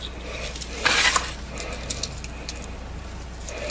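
Wooden kitchen matches rattling and clicking softly as they are handled and counted by hand, with a brief louder rustle about a second in.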